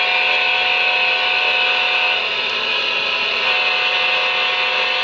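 HO scale model train rolling by: the Atlas Trainmaster diesel model's small electric motor and the freight cars' wheels running on the track make a steady whirring.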